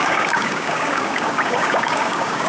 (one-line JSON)
{"title": "The lapping of the waves, White Sea, Russia - The lapping of the waves", "date": "2014-06-11 22:40:00", "description": "The lapping of the waves.\nЛегкий плеск морских волн.", "latitude": "65.33", "longitude": "39.74", "altitude": "16", "timezone": "Europe/Moscow"}